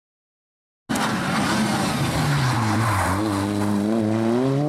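Peugeot 106 rally car taking a bend: the engine note falls as the car slows into the corner, then climbs steadily as it accelerates away. The sound cuts out completely for about a second at the start.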